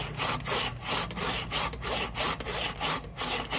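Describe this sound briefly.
An old, rusty handsaw cutting through a rosewood blank, quick even back-and-forth strokes rasping through the hardwood. It is the worn old saw, which takes a lot of effort to cut with.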